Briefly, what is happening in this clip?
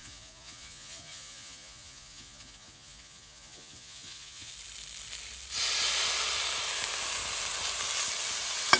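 Shredded chicken and vegetables sizzling as they stir-fry in a metal pot, with a metal spoon scraping and clinking against the pot as it stirs.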